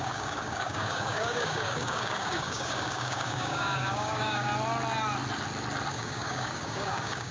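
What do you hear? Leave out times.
Busy street noise: many voices chattering over a steady low engine hum from traffic.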